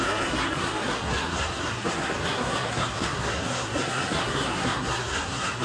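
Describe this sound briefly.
Freight wagons rolling past on their steel wheels, with the diesel engine of a TE33AC pusher locomotive (GE Evolution V12) growing louder as it approaches.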